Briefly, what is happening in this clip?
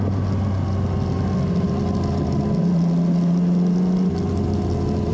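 Motorcycle engine heard from on the bike, pulling up through the revs with rising pitch.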